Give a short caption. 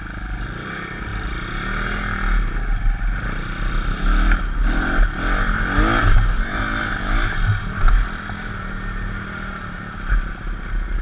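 Pit bike's 160cc YX single-cylinder four-stroke engine revving up and easing off again and again while riding a rough dirt trail, with the bike rattling over the bumps and a heavy low rumble.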